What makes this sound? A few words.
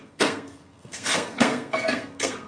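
tractor engine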